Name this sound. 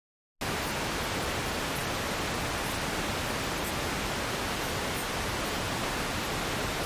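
static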